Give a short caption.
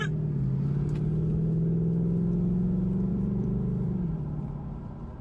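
Car engine and road noise heard from inside the cabin, a low hum rising slowly in pitch as the car accelerates.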